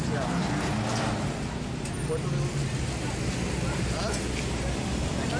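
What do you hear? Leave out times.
Busy street ambience: a steady low rumble of road traffic with snatches of passers-by talking close by.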